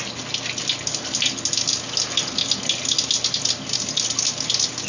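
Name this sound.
urination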